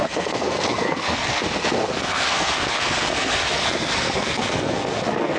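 Steady rushing of a shallow rocky stream running over small rapids, with a few light splashes of people wading in the water.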